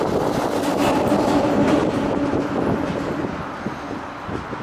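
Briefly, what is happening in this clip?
A motor vehicle passing along the bridge roadway close by.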